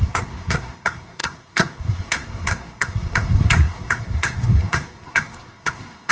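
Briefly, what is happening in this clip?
A large blade shaving a wooden knife handle in quick short strokes.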